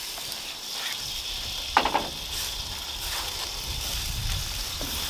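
Green beans in oil sizzling in a perforated grill pan over hot charcoal, a steady hiss. A brief clatter about two seconds in as they are stirred with a wooden spoon.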